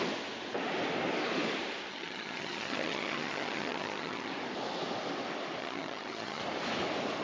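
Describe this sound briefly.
Small surf waves breaking and washing up the sand.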